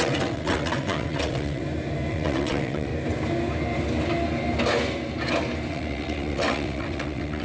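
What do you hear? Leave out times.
Hitachi hydraulic excavator's diesel engine running steadily under load, with sharp knocks at irregular intervals, sometimes two close together, as its chipping knife bucket chops into a felled oil palm trunk.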